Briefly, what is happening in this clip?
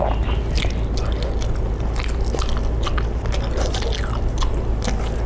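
Close-up eating sounds of a person eating rice and mutton curry by hand: chewing, wet mouth clicks and lip smacks, with fingers mixing rice on a steel plate. Many small irregular clicks over a steady low hum.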